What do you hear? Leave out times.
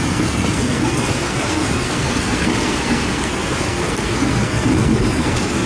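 Rain falling steadily.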